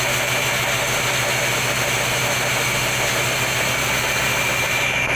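VON VALW-09FXK 9 kg front-loading washing machine running, a steady low motor hum with a thin steady whine above it. A single short click about five seconds in.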